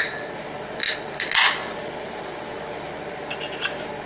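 A Pepsi can being opened: a sharp crack of the ring-pull with a short hiss of escaping gas, then two more short crackling snaps about a second later, and a few faint clicks near the end.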